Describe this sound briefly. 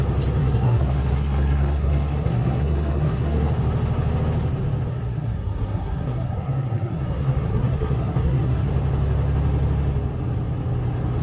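Semi truck's diesel engine running steadily as the truck drives, heard from inside the cab as a deep low drone.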